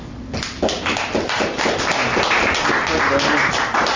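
Small audience applauding: many scattered hand claps that build up about half a second in and carry on densely, with voices faintly underneath.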